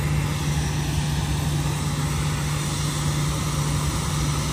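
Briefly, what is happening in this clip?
Steady vehicle noise throughout.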